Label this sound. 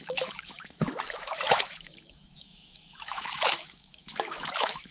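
water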